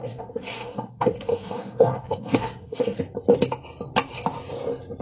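A spatula stirring lentils, tomato purée and spices in a metal pot, with irregular knocks and scrapes against the pot.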